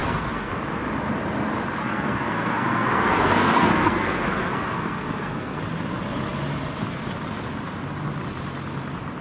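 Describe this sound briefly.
City street traffic heard from a moving bicycle: a steady road hiss.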